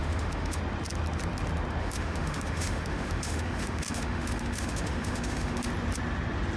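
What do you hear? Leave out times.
Small 3 cm plastic keychain Rubik's cube being twisted by hand, its layers clicking sharply and irregularly.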